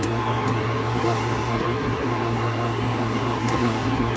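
Steady room noise: a low hum under an even hiss, with a faint steady high tone.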